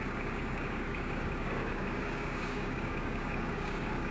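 A forklift's engine running steadily at an even, low hum while the forklift lifts a heavy load.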